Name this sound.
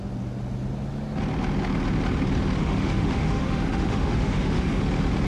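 aircraft engine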